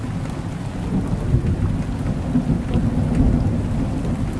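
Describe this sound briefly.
Steady rain pattering with low rolling thunder.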